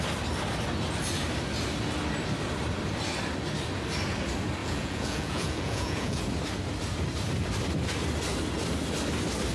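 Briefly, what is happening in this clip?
Freight train of covered hopper and open hopper cars rolling past close by: a steady rumble of steel wheels on rail, with rapid clickety-clack over the rail joints.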